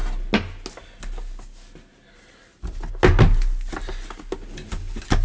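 Several knocks and thuds of trading-card boxes being handled and set down on a tabletop: one about half a second in, a louder cluster around three seconds in, and another near the end.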